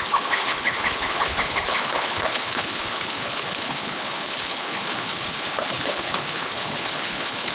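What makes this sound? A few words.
woodpecker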